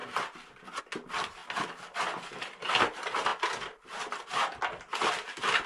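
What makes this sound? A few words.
scraping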